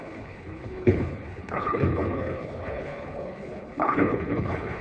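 Bowling alley sounds: a sharp thud about a second in as a bowling ball lands on the wooden lane, a rolling rumble, then a clatter of pins being struck about four seconds in, all echoing in a large hall.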